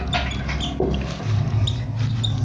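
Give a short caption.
Whiteboard marker squeaking and scratching across the board as words are written, in a run of short faint strokes.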